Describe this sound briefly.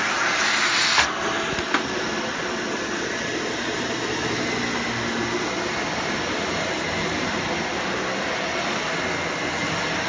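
Dyson Cinetic Big Ball Animal upright vacuum cleaner starting up.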